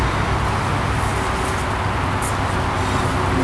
喜南里, South Dist., Tainan City - Windbreak forest
Windbreak forest, Traffic sound, Casuarina equisetifolia
Zoom H2n MS+ XY